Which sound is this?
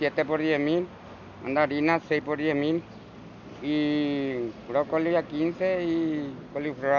Speech > Conversation / Crowd
Vendedor de hortalizas Asuncion
Vocal sound. Street vendor offering fruits and vegetables.
south, america, paraguay, Street, field, asuncion, recording